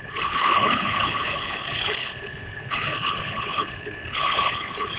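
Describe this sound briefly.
A wooden spindle spinning on a lathe.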